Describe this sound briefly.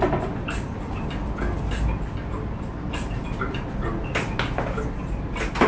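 Small hake brush dabbing and sweeping across watercolour paper: faint, irregular taps and scratchy strokes.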